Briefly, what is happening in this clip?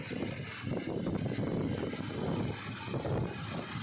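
Travel noise from a moving vehicle, with wind rumbling and buffeting on the microphone in irregular gusts.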